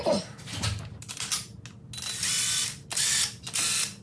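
Cordless power tool running down camshaft cap bolts on a Honda F24 cylinder head. A motor whine comes in short runs: one of about three-quarters of a second about two seconds in, then two shorter ones. A few metal clicks and a light knock come before the first run.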